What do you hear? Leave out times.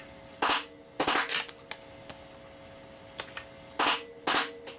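Mallet striking a leather stamping tool held on veg-tan leather over a stone slab.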